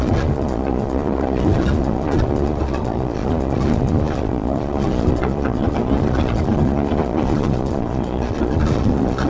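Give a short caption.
Running sound heard inside a JR 113 series 7700-subseries electric train between stations: a steady rumble of the wheels and bogies, with irregular clacks as the wheels pass over rail joints.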